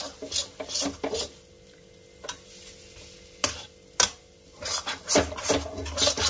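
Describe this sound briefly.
Metal spatula scraping and stirring thick ground dried-pea (matar dal) paste around a metal kadai in irregular strokes, as the paste is dried out on the heat into a stiff lump.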